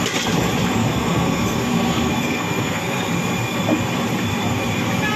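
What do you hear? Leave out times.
Steady rumble of road traffic.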